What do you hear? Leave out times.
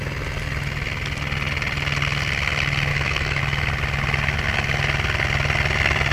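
Helicopter approaching, its engine and rotor sound growing gradually louder.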